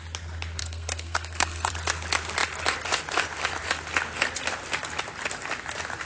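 Crowd clapping and applauding, a dense, irregular patter of claps that builds up about a second in, over a steady low hum.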